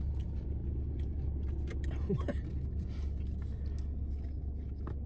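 Steady low rumble in a car cabin, with scattered small clicks and crunches of eating close to the microphone.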